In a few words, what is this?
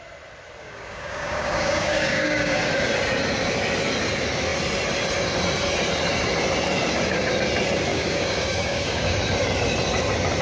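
freight train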